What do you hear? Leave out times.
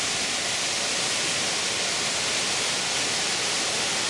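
Tropical rainforest stream running fast over boulders: a steady rush of white water.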